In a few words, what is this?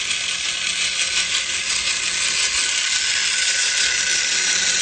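toy mechanism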